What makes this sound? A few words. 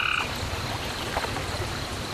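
frog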